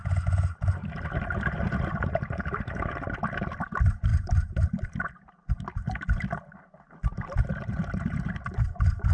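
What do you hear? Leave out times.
Underwater sound of a diver breathing through a regulator: exhaled bubbles rumble in repeated bursts.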